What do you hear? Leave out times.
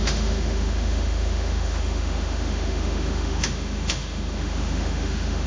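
Mitsubishi Lancer Evolution Wagon GT's MIVEC turbo four-cylinder idling steadily, heard at the exhaust.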